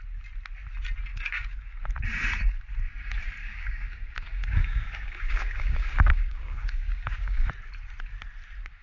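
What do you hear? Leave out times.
Water moving around a camera in a waterproof housing as a snorkeller swims in shallow rocky water.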